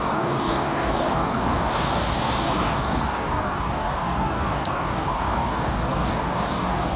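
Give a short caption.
Steady outdoor background noise.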